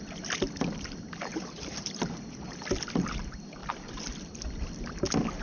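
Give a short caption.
Canoe paddles dipping into lake water.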